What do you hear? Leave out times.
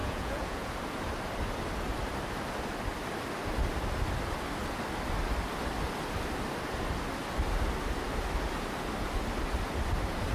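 Whitewater rapids of the Nepisiguit River at Pabineau Falls rushing over granite ledges: a steady, full rush of water, with an uneven low rumble underneath.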